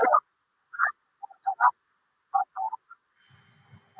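A few short, faint vocal murmurs, each cut off by silence.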